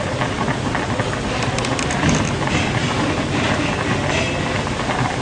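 Fish stew bubbling at a boil in a pot, a steady seething with many small pops.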